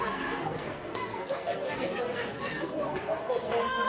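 Excited chatter of several people talking over one another, with a few short sharp clicks.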